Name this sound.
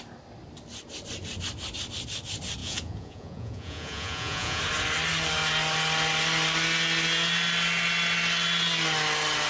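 sander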